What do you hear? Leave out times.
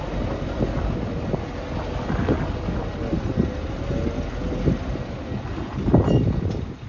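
Dump truck unloading.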